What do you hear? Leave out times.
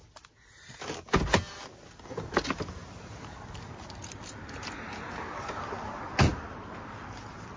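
Getting out of a parked minivan: keys jangling and a few clicks and knocks.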